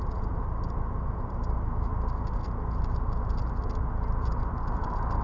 Tallinn, Baltijaam platiform electrical conduit - Tallinn, Baltijaam platiform electrical conduit (recorded w/ kessu karu)
hidden sounds, plastic scraps blowing against an electrical conduit on a platform pole at Tallinns main train station.
Tallinn, Estonia, 20 April 2011